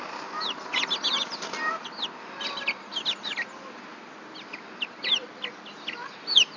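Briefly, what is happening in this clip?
Young chickens peeping.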